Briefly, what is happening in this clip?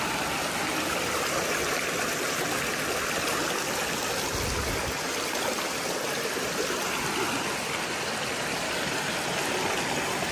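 Waterfall water streaming over rock in a steady rush.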